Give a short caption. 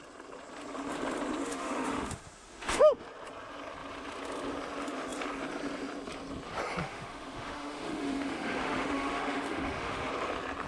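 Mountain bike rolling fast down a dirt downhill trail: tyres on loose dirt, the bike rattling and wind on the microphone.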